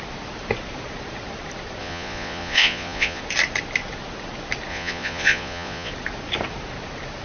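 Crab leg shells cracked and snapped apart by hand: a few sharp cracks, the loudest about two and a half seconds in, with scattered smaller snaps after it.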